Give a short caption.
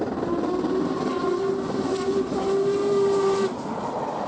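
Steam locomotive 6201 Princess Elizabeth approaching at speed, its noise building.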